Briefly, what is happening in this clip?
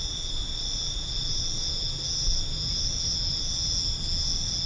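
Insects chirping in an even pulsing rhythm over a steady high hum.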